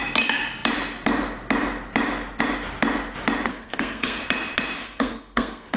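Hand hammer striking a hot steel bar on an anvil in a steady rhythm, about two to three blows a second, each blow with a short metallic ring from the anvil.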